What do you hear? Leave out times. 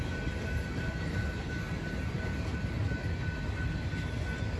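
Freight train of tank cars and boxcars rolling past, its wheels on the rails making a loud, steady low rumble.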